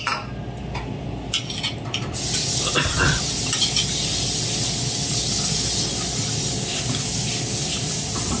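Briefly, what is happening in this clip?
Spoon and fork clinking and scraping against ceramic plates and bowls during a meal, in scattered taps.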